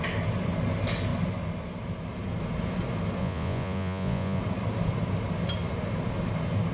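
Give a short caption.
A steady low kitchen hum, with a few sharp clinks of a metal ladle against a nonstick pan as the soup is stirred and served up.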